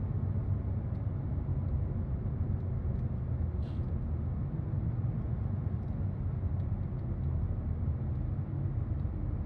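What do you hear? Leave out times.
City bus running along the road, heard from inside: a steady low rumble of engine and road noise, with a faint whine rising in pitch at times as it picks up speed.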